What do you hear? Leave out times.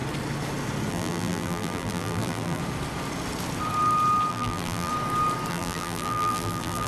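Truck engine idling steadily.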